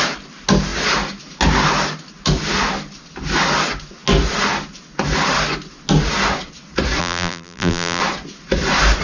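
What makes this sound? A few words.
knife strop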